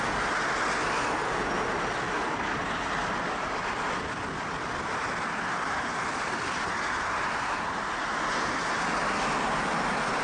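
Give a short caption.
Airbus A300 airliner's twin jet engines at takeoff power as it accelerates down the runway for takeoff: a loud, steady rush of jet noise that swells and eases slightly.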